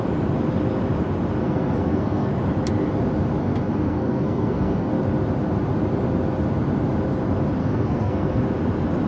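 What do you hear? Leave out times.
Airliner cabin noise: a steady rush of air from the overhead air-conditioning vents over the aircraft's low, even flight hum, with faint steady tones running through it.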